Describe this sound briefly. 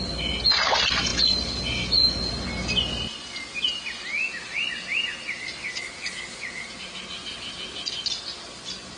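Birds chirping in the background.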